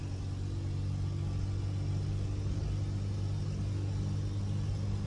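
Inside the cab of a 1987 Dodge Ram 50: its carbureted 2.6-litre four-cylinder engine runs steadily under way at about 40 mph, with road and tyre noise. The engine note grows a little louder about a second in.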